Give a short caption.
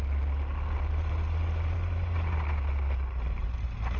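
Briggs & Stratton LO206 single-cylinder four-stroke kart engine running under racing load, heard on board. Its pitch rises and falls several times as the kart accelerates down straights and slows into corners.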